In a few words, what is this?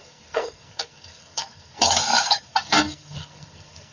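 pots and pans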